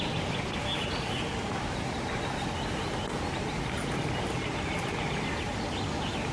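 Woodland ambience: a steady background rush with faint bird chirps, and a single sharp click about three seconds in.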